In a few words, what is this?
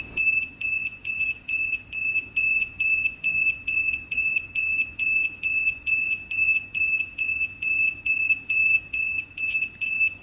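buzzer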